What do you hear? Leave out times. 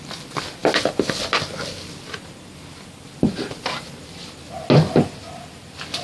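Hands punching down and kneading risen yeast dough for steamed buns: a few scattered soft knocks.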